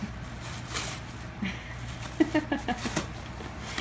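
Tissue wrapping paper rustling and tearing as a dog rips open a present with its mouth. A person's short burst of laughter comes in about two and a half seconds in.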